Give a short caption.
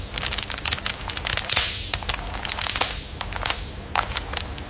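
Clear plastic paint-protection film crackling and ticking as it is handled and pressed onto a car fender with a squeegee, in scattered sharp clicks.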